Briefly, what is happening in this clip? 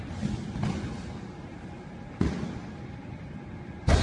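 Blows landing in MMA sparring: a handful of sharp slaps and thuds of gloved punches and kicks.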